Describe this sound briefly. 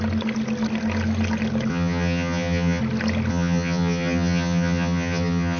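Aquarium water pouring and trickling steadily, over a steady low hum with low tones that alternate slowly underneath.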